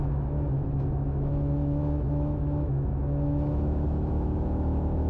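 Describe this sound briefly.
Racing buggy engine running hard at steady high revs.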